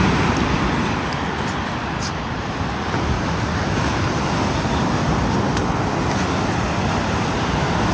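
Steady rush of small waves breaking on a sandy beach, with some wind on the microphone.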